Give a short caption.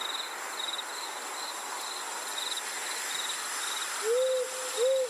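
Night ambience.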